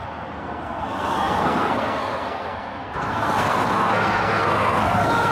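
Cars passing on the road, tyre and engine noise swelling and fading twice, the second pass louder, around three to five seconds in.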